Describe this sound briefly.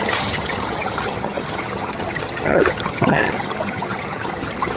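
Water trickling and running at a small beaver dam, with short splashes and scrapes now and then as a stick pokes into the water at the edge of the ice.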